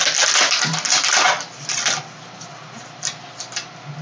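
Plastic trading-card pack wrapper crinkling and crackling as it is torn open by hand for about two seconds, then a few light crinkles as the pack is handled.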